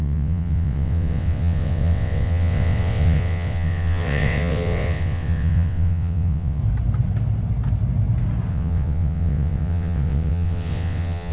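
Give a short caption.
Steady low rumble of distant road traffic.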